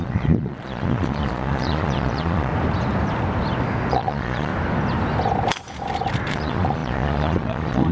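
Outdoor golf-course ambience: a steady background hum with distant murmuring voices and frequent short bird chirps. A quick run of sharp clicks comes about five and a half seconds in, around the golfer's tee shot.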